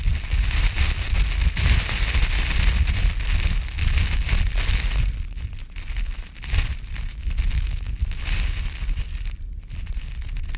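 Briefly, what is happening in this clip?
Strong wind buffeting the microphone with a heavy low rumble, and a hissing crackle of wind-driven snow and ice crystals that swells and fades with the gusts.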